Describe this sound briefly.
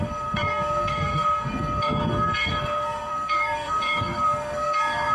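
Two-foot gauge steam locomotive No. 7, a Forney tank engine, working steadily as it approaches and passes with a short mixed freight train.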